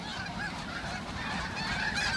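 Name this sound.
geese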